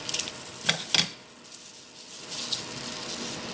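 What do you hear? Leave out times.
Crinkling and rustling of a banana leaf and plastic food-handling gloves as the leaf is trimmed with scissors and folded.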